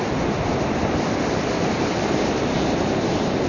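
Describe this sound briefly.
Ocean surf breaking and washing up a sandy beach.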